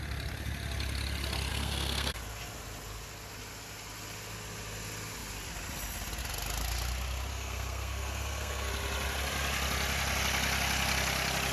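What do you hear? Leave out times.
Massey Ferguson 240 tractor's diesel engine running steadily under load while its rear blade levels loose soil.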